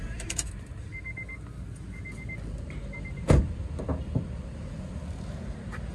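A cold Honda Mobilio engine idling steadily. Faint quick beeps come in three short runs, and about halfway through there is one loud thump, like a car door shutting, with two lighter knocks after it.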